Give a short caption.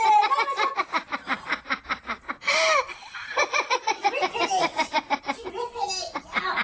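People laughing hard, in long runs of rapid ha-ha pulses.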